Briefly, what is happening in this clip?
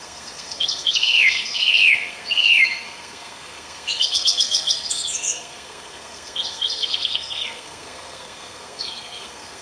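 Songbirds singing.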